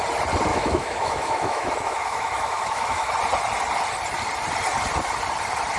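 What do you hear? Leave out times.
Moving passenger train heard from inside the carriage: a steady rumble and rattle of wheels running on the rails, with scattered short knocks.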